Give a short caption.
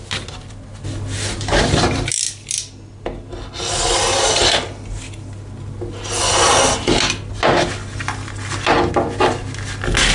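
Hands working a piece of felt-backed linoleum: irregular rubbing, scraping and rustling strokes as the white felt backing is peeled and rubbed off the sheet.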